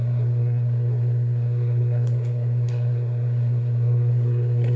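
Industrial sewing machine's motor humming steadily at idle, with the needle not yet running, and a couple of faint clicks from handling the fabric.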